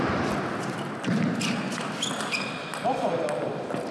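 Table tennis rally ending: a sharp ball strike right at the start that rings out in the hall, another hit about a second later, squeaks of shoes on the court floor, and a short shout from a player near the end.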